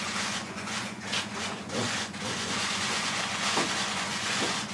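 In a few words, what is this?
camera shutter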